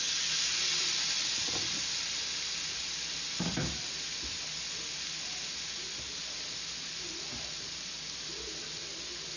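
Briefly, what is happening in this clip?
Raw chicken skewers sizzling on a hot, oiled electric grill plate.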